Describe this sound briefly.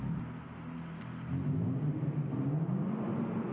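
Car engine revved up and down over and over as the sedan is driven hard around the garage.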